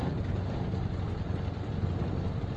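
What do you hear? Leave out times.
Motorcycle engine running at a steady riding speed, with road and wind noise.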